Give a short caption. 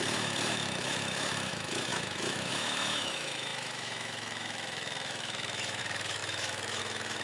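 Motorcycle engine running on hydrogen gas split from water by an onboard electrolysis unit.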